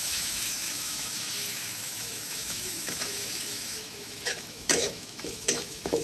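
Onion-and-spice masala sizzling as it fries in a metal kadai, stirred with a flat spatula, at the stage where it is fried well to drive off the raw smell of the masala. The sizzle is steady, then about four seconds in it softens and the spatula gives a quick run of scrapes and knocks against the pan.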